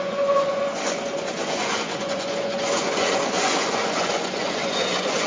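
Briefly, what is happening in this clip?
Berner Oberland Bahn narrow-gauge train passing close by: a steady rolling rumble of coach wheels on the rails with a held squealing tone.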